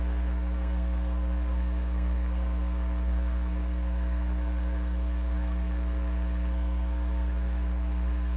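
Steady low electrical hum, like mains hum in a recording chain, holding unchanged with nothing else heard.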